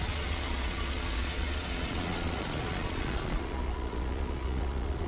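Vacuum extraction rig running steadily, a loud rushing hiss over a low hum, as it sucks coolant out of the radiator. The high hiss drops off about three and a half seconds in.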